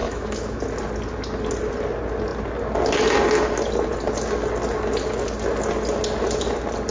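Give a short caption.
Leftover engine fluids running out of a Porsche Cayman S 987 flat-six engine as it is turned upside down.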